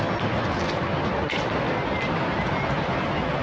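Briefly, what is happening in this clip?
Outdoor city background.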